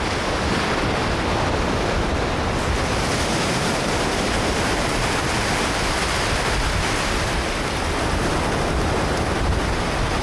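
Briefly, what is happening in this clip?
Sea surf washing over shallow tidal flats, a steady rushing noise mixed with wind on the microphone.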